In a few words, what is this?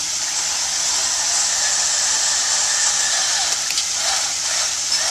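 jeep engine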